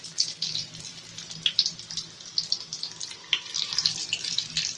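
Doughnut dough frying in deep hot oil: a sizzle full of sharp crackles and pops. It starts suddenly as the pieces go into the oil.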